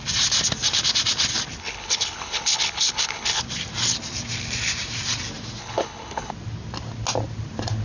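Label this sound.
paper wiping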